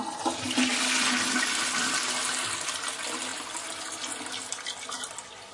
Toilets flush
flush, toilet, restroom, water